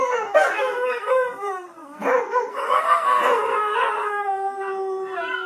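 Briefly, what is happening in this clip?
Dogs howling, a Dalmatian with its head raised among them.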